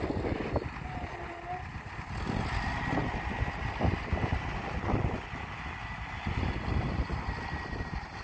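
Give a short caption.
Case 580L backhoe loader's diesel engine running as the machine pushes and levels dirt, a continuous rumble with uneven surges.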